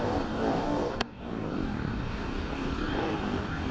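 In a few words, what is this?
motorcycle engine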